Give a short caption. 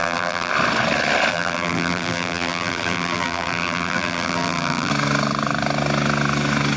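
MBB/Kawasaki BK117 B-2 twin-turbine helicopter hovering low: the steady beat of the rotors over a turbine whine, with a steady low hum.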